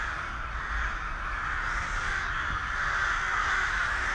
Cukrovarská, Rimavská Sobota, Slovensko - Near the Golden Park Casino
28 December 2020, 14:47